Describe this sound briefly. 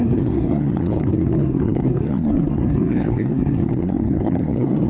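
Steady loud roar of a Boeing airliner's jet engines and rushing air, heard from inside the passenger cabin during the climb after takeoff.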